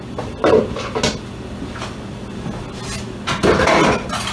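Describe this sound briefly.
A kitchen knife knocking and scraping against a plastic tub and a stainless steel mixing bowl as cilantro puree is scraped out: scattered sharp knocks.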